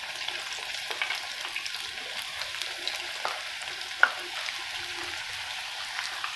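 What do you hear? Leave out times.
Bread slices deep-frying in hot oil in a pan.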